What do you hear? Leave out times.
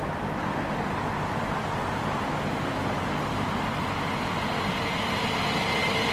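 Class 717 electric multiple unit approaching and passing, its wheel and running noise growing louder.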